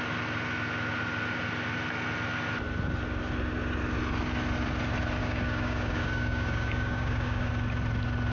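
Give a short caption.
Smittybilt XRC electric winch running, with a steady whine.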